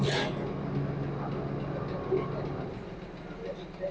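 Small 3 HP rice and dal mill running steadily, its electric motor giving a low, even hum. A short hiss comes about a third of a second in.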